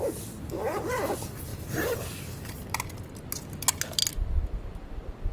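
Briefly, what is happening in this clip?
Camping gear being handled: canvas and nylon bags rustling and shifting, with small hard clicks and clinks in bursts.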